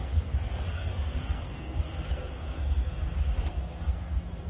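Freight train pulling away up a grade: a steady low rumble of the last cars rolling on the rails, with the SD40 diesel locomotive working up ahead. A steady hum joins about three seconds in.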